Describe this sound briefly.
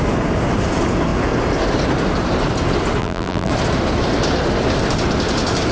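Freight train of hopper wagons rolling past at steady speed: a continuous rumble of steel wheels on the rails, with clicks as the wheels cross the rail joints.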